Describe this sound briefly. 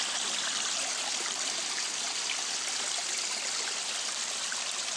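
Water from a small garden waterfall spilling over a stone slab into a koi pond: a steady splashing trickle that grows gradually quieter.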